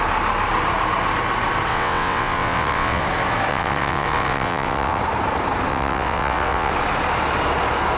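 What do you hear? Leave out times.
Bus engine running steadily.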